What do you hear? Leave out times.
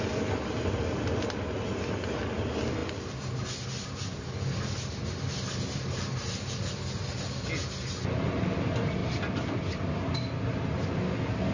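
Restaurant kitchen noise.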